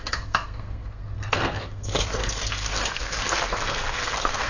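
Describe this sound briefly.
Hands kneading and rubbing peeled shrimp in salted ice water in a stainless steel bowl: continuous sloshing and splashing with clinks against the metal bowl.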